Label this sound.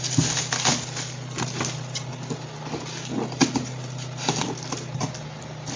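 packaging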